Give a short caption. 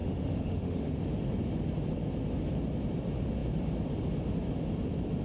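Ikarus C42 microlight's engine and propeller droning steadily in flight, heard through the headset intercom feed as an even hiss with a low hum underneath.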